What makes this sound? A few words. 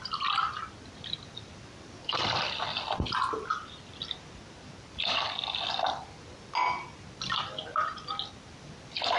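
pouring water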